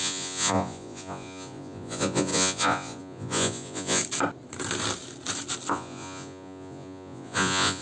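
A kitchen knife slicing through a peeled onion on a wooden cutting board: crisp crunching as the blade goes through the layers, with several sharp knocks as it meets the board.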